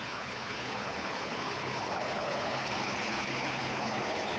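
A motor vehicle passing on the road, its engine and tyre noise growing louder to a peak about three seconds in, then easing slightly.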